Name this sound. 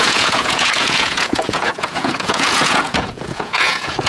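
wooden shingles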